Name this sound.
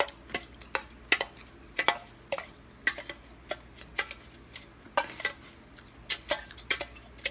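spoon and bowl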